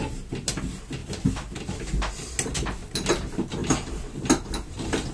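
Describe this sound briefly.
Hands handling thin plastic reverse-osmosis tubing and screwing a plastic pipe fitting back on: irregular small clicks, ticks and rubbing.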